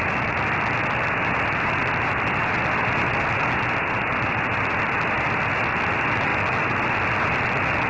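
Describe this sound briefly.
Steady, muffled shortwave static from an AM receiver tuned to 15476 kHz, with no programme audible. The weak signal (S-meter near S1) leaves only band noise.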